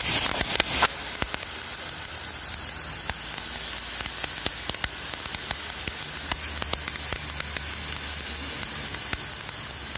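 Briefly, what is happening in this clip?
Steady hiss of a water jet from a garden-hose spray nozzle striking wet concrete, scouring off algae and grime, with water spattering off the surface.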